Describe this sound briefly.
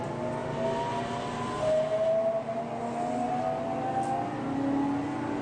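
JR Kyushu 813 series electric train's inverter and traction motors whining as it accelerates away from a station.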